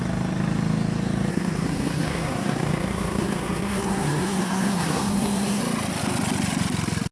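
Single-cylinder Briggs & Stratton 900 series engine on a Motovox minibike, running steadily as the bike is ridden, its carburetor freshly re-jetted. The sound cuts off abruptly near the end.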